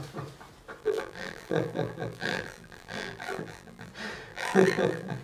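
A person's voice chuckling and laughing in short runs, loudest about four and a half seconds in.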